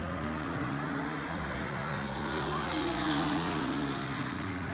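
Drag-race cars running at full throttle down the strip. Their engine pitch climbs, drops back and climbs again with each upshift, loudest about three seconds in as they pass the crowd, then falls away slightly.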